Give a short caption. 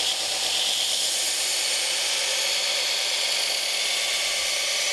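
Belt grinder's running abrasive belt grinding the primary bevel into a steel chef's knife blade: a steady harsh hiss with a low motor hum beneath.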